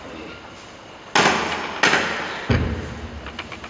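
Hand-struck hula percussion: two sharp slaps about one and a half seconds in, half a second apart, then a deep thud, each ringing out in a large hall's echo.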